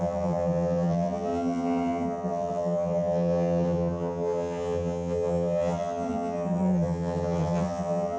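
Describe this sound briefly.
FPV quadcopter's brushless motors and propellers whining, the pitch rising and falling in repeated swells as the throttle is worked.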